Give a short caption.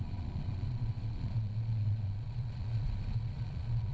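Chevrolet C7 Corvette Grand Sport's 6.2-litre V8 heard from inside the cabin at track speed, under a steady low rumble of engine and road noise.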